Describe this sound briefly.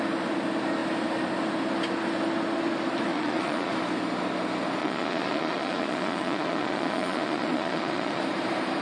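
JCB backhoe loader's diesel engine running steadily while the backhoe arm digs earth, its hum shifting slightly in pitch a few times.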